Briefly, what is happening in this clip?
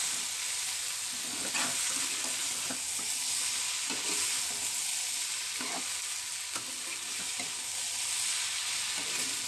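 Flat beans (shim) and fresh coriander frying in a small black iron karahi: a steady sizzle.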